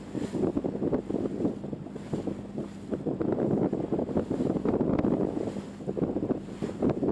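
Heavy wind buffeting the microphone as a small motorboat runs through choppy water, with a faint steady engine hum underneath.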